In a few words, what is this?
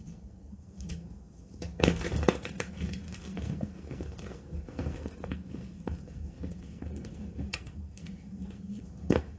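gym chalk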